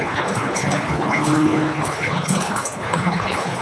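Thin stream of hot water from a gooseneck kettle pouring in a circle onto a coffee bed in a plastic pour-over dripper, a faint steady trickle: the second pour, up to 160 grams.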